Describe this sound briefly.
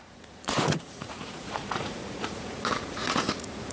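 A plastic DVD case being handled and opened: irregular sharp plastic clicks and snaps, with softer handling knocks in between.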